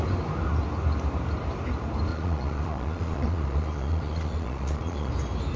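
Steady road traffic noise: a constant low rumble of vehicles passing on the street.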